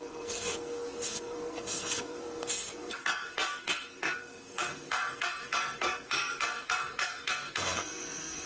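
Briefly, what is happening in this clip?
Steel fabrication sounds.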